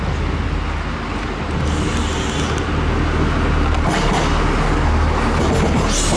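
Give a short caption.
Irish Rail train approaching and growing steadily louder.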